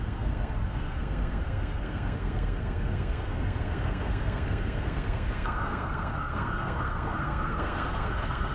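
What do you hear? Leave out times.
Outdoor city ambience: a steady rumble of street traffic from below the high-rises.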